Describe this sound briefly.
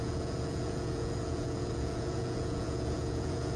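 A New Flyer D35LFR transit bus driving, heard from inside the cabin.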